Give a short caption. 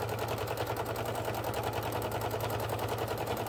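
Domestic sewing machine stitching at a steady, rapid rate for free-motion quilting, the needle and hopping darning foot making a fast even clatter over a constant motor hum.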